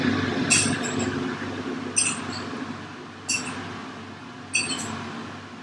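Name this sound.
spoon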